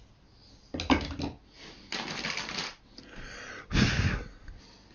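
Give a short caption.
Hammer blows and a wood chisel chopping and paring out a hinge recess in a sapele frame.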